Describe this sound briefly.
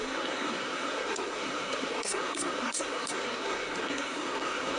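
Spoons and forks clicking and scraping against plates as people eat.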